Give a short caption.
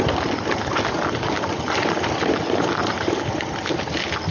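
A bicycle with a sidecar rolling along a road.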